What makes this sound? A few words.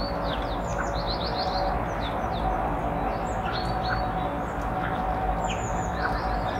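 songbird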